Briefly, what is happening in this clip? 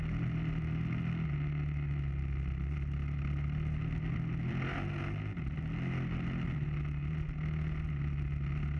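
KTM 990 Adventure R's V-twin engine running steadily under way.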